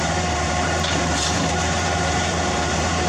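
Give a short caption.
A mini excavator's diesel engine runs steadily while bucketloads of demolition rubble (broken brick, concrete and wood) are dumped into a steel dump-truck bed. The dumps crash and rattle several times.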